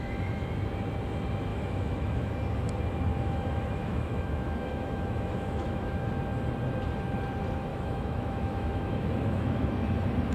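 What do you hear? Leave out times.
Jet airliner's engines: a steady whine.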